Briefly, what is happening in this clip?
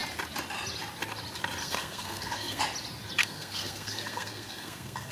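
Dogs digging and nosing in dry sandy dirt.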